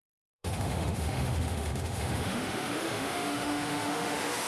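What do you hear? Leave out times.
Ford Mustang drag car doing a burnout.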